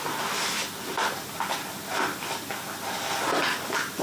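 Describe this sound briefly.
Large glossy map sheets being slid into and out of the card pockets of a presentation case: repeated swishes of paper rubbing on card, with light taps and clicks in between.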